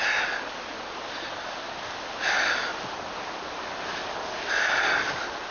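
A person breathing hard: three loud, breathy exhalations about two seconds apart over a steady hiss.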